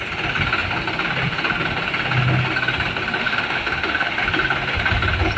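Loaded light truck's engine running steadily at low revs as the truck crawls over a rutted mud road, swelling slightly a couple of times.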